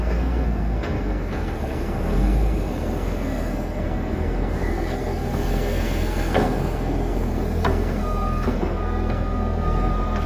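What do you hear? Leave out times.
Caterpillar wheel loaders' diesel engines running steadily as they work with log grapples. A few sharp knocks come through.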